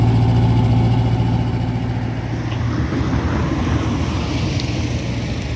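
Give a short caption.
Soft-serve ice cream truck running close by.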